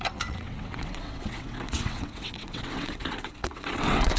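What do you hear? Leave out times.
Handling noise close to the microphone: rustling, scraping and scattered clicks.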